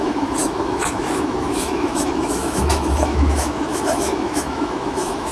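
Pen writing on a ruled spiral-notebook page: faint, quick scratches of short strokes.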